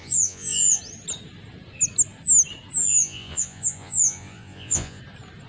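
Small minivets (kuniran) calling: a quick, uneven series of thin, very high notes, each sliding down in pitch, about a dozen in all, with softer lower chirps between them. A single dull bump sounds about four and a half seconds in.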